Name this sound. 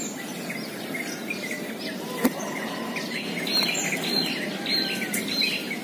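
bulbul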